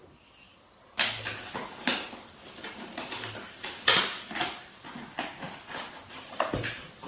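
Paper packet rustling and crinkling as it is handled, in quick irregular crackles starting about half a second in.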